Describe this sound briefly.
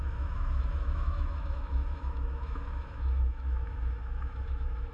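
Wind from a hang glider's flight blowing over the wing-mounted camera's microphone: a loud, steady, buffeting low rumble that swells and eases, with faint wavering higher tones above it.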